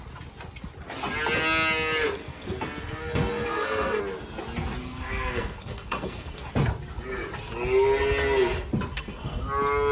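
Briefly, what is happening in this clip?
Cattle mooing over and over, about eight drawn-out calls that rise and fall in pitch and sometimes overlap.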